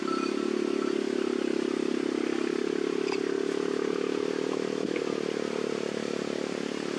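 An unseen motor engine running steadily at an even pitch, with one short knock about five seconds in.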